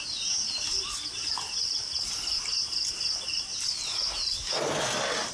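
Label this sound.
insects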